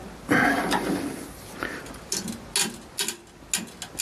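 Boiler tube cutter being turned by a socket bar inside a steel fire tube of a traction engine boiler, creaking as its blade cuts into the tube: one longer scraping creak near the start, then a string of sharp clicks about two a second.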